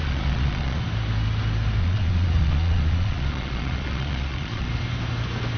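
Old Thaco Forland diesel truck loaded with acacia logs, its engine running at low speed with a steady low rumble as the truck crawls along a dirt track.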